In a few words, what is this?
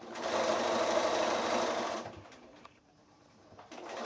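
sewing machine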